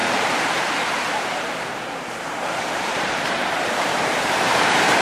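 Mediterranean surf breaking and washing up a sand beach, a steady hiss of water that swells to its loudest about five seconds in as a wave comes in.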